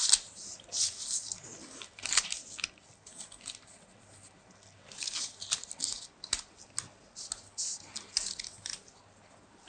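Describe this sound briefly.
Scissors cutting through paper.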